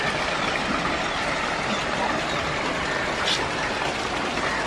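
Steady rushing of a river swollen into flood after heavy rain, with a brief tick a little past the middle.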